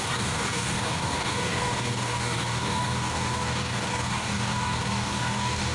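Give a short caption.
Engine of an MTD riding lawn mower running steadily while the mower is driven over rough ground, its low, even note holding much the same throughout.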